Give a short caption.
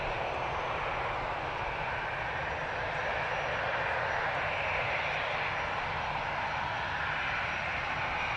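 Airbus A320-214's CFM56-5B turbofan engines running at low taxi power as the airliner rolls past: a steady jet rush with gentle swells and a faint high whine.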